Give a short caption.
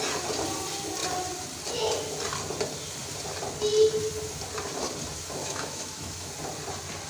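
Onions and spice masala frying in oil in an aluminium pot, sizzling steadily while a slotted metal spatula stirs and scrapes irregularly against the pan.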